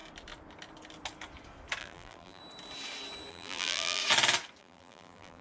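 Cordless drill driving a screw up through the base of a vinyl railing leg: light clicks at first, then about two seconds of motor whine that grows louder and stops suddenly.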